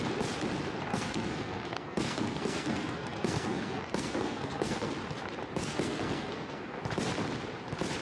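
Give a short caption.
A 150-shot fireworks battery (cake, item 6C1503C) firing continuously.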